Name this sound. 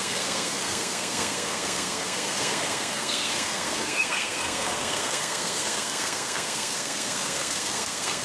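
assembly line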